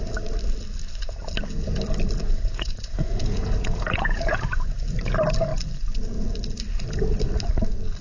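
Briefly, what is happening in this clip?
Water sloshing and gurgling around a camera held in or at the surface of the sea while spearfishing.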